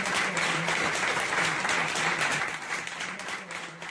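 A small audience applauding, many hands clapping together, fading away near the end.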